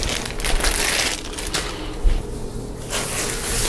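Thin plastic bags crinkling as they are handled and moved: a run of small crackles, busiest in the first two seconds.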